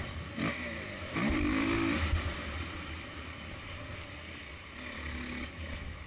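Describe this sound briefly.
Motocross dirt bike engine heard from the bike itself, revving up and falling back again and again as it accelerates and shifts around the track. Heavy low rumble and sharp knocks from the ride buffet the microphone.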